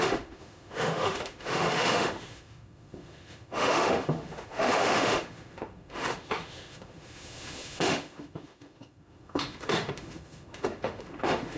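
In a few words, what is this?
miter saw turntable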